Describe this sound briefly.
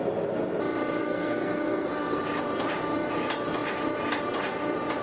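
Forging press running with a steady hum from its hydraulic pump while its flat dies squeeze a glowing steel billet, with sharp ticks and cracks throughout.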